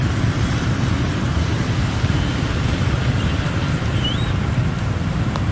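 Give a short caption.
Steady traffic noise of many motorcycle engines at a railway level crossing as the waiting riders move off over the tracks.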